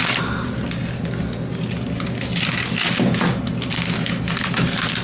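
Clear plastic bag crinkling as it is handled and folded, in short spells at the start and again from about two and a half seconds in.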